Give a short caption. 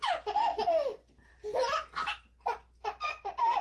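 A baby laughing in several high-pitched bursts with short pauses between them.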